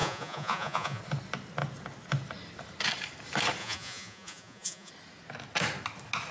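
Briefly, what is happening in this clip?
Small screwdriver driving screws into the plastic bottom cover of an MSI Vector 16 HX laptop.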